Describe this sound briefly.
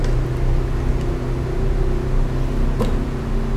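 A steady low hum.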